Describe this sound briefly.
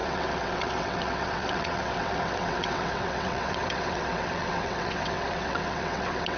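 Steady hum of an idling excavator's diesel engine, with a few faint clicks from a hand lever grease gun being pumped into a bucket linkage pin's grease fitting.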